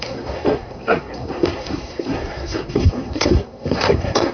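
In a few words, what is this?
dog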